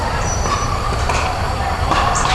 Soundscapes > Urban
PickelballSummerDay September 1 2025 mixdown
An enjoyable soundscape of the unique sounds of pickleball being played at a park in a small, southern Illinois town. Recorded on Monday September 1 2025. Equipment: Recorder Sound Devices Mixpre 3 ii Mics- Sennheiser MKH 8020 Sennheiser MKH 416
Athletic, Community, Neighborhood, Pickleball